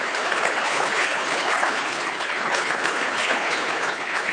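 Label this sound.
applause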